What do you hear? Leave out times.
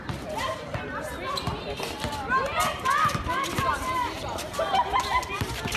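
Voices of players and spectators shouting and calling out during a basketball game, with a basketball bouncing on a hard outdoor court.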